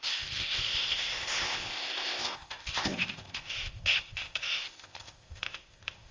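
Wooden shipping-crate side panels being pulled off and handled: a steady scraping rustle for the first couple of seconds, then a series of sharp knocks and scrapes of wood against wood.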